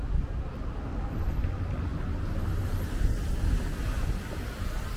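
Outdoor city street ambience: a steady low rumble with a haze of background noise and no clear voices.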